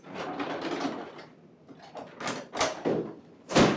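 Rustling, then several sharp clacks of equipment being handled, the loudest near the end.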